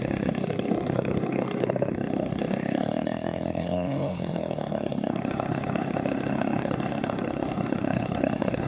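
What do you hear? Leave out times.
Engine of a giant 45%-scale Decathlon RC airplane running at low throttle on the runway.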